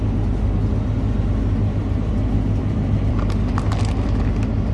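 Steady low hum of a convenience store's refrigerated display shelf, with a short run of plastic crinkles about three and a half seconds in as a wrapped sticky rice burger pack is grabbed and pulled from the shelf.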